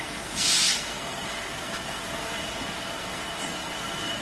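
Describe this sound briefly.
A freight train hauled by EWS Class 66 diesel locomotives rolls past, a steady rumble of engines and wheels on the rails.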